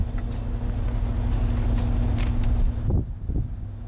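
A car engine idling as a steady low hum, with wind noise on the microphone for the first three seconds. A few clicks and low knocks come as the rear door of the 2014 Mercedes-Benz CLS 550 is handled, the last of them about three seconds in.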